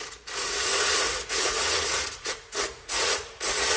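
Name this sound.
ratchet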